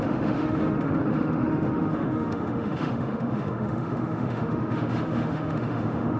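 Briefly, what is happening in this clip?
Inside a moving route bus: the engine and drivetrain run with a steady whine over road noise and occasional rattles.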